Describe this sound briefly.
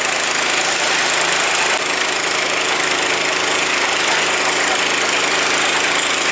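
Fire truck engines running steadily, a constant drone with a broad hiss over it; the mix changes abruptly a few times.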